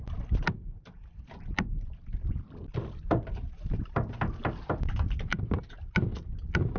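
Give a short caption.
Knife chopping through a trevally's head.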